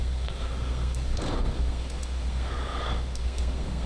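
Computer mouse clicking: one sharp click about half a second in, then a few fainter ticks, over a steady low electrical hum.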